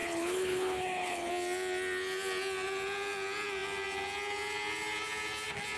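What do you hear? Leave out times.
Winged dirt-track sprint car engine running at a steady pace on the oval.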